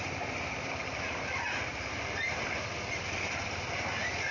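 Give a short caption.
Diesel engine of a heavily loaded self-loader truck running steadily as it drives slowly along a dirt road.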